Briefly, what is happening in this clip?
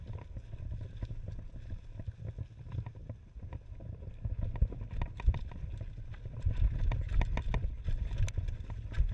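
Mountain bike clattering and rattling over a rough dirt trail at speed, with frequent sharp knocks as it hits roots and rocks, and wind buffeting the microphone underneath.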